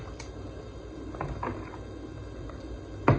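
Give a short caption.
A ladle stirring thin crepe batter in a plastic bowl, with a few light knocks of the ladle against the bowl.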